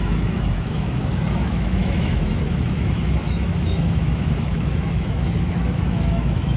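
Steady street traffic noise: a constant low rumble of road vehicles with no single event standing out.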